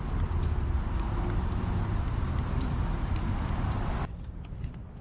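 Road traffic passing close by on a busy street, a dense rushing noise with a low engine hum. About four seconds in it drops suddenly to a much quieter background.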